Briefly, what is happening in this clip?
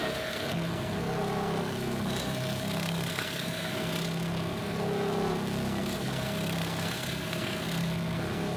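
Rotary surface grinder running: a steady motor sound with a constant whine, as its grinding stones surface a mild-steel plate.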